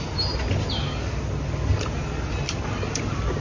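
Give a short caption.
Birds calling in the background, a few short high falling chirps, over a steady low rumble.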